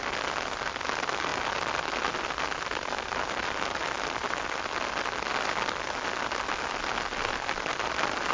path of seasons, vineyard, piramida - rain on umbrella